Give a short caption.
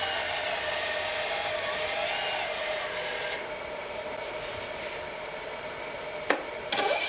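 Kabolite K350-200 RC hydraulic excavator's electric hydraulic pump whining, with no sound module running. Its pitch rises and falls as the hydraulic functions are worked.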